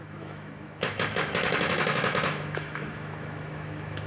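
Paintball marker fired in a rapid string of about a dozen shots, at roughly eight a second, starting about a second in and lasting about a second and a half.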